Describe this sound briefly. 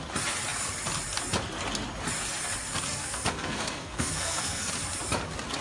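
Toothpaste cartoning machine running.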